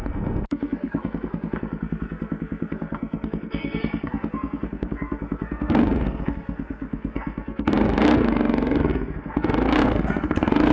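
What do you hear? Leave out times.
Bajaj Pulsar NS200's single-cylinder four-stroke engine through an aftermarket SC Project exhaust, idling with rapid, even firing pulses.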